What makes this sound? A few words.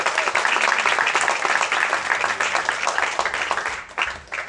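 audience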